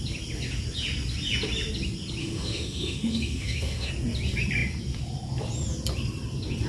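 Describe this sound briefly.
Small birds chirping and twittering all through.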